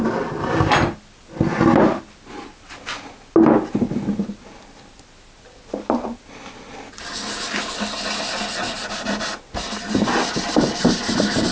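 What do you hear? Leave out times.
Sponge rubbing a grey tint finish into the oak front edges of a drawer unit.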